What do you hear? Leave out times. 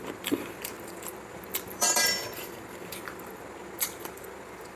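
Close-up eating by hand: fingers working rice and chicken curry on a metal plate and picking at a chicken piece, with chewing and lip smacks heard as scattered small clicks and wet sounds.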